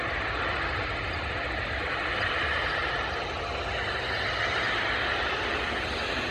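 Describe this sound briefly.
Boeing 777-300ER's twin GE90-115B turbofans running at low taxi power as the airliner taxis close by: a steady jet whine over a low rumble.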